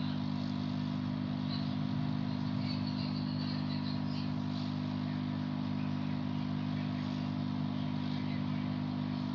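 Handheld hot air rework gun's fan running with a steady hum, blowing hot air onto a phone's charging port to melt the solder and free the broken jack.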